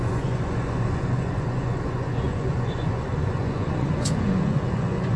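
Steady low rumble of a car heard from inside its cabin while it is driven, with a single short click about four seconds in.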